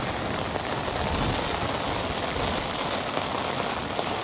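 Heavy rain falling steadily, with scattered sharper drop ticks.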